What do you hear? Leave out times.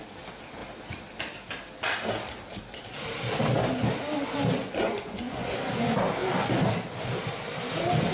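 Kitchenware clinking and knocking against a stainless steel saucepan.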